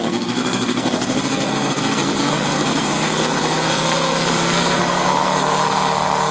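MOKI radial engine of a large RC Bücker Jungmeister model biplane, running steadily on the ground with the propeller turning. Its pitch climbs slightly in the second half as it is opened up a little.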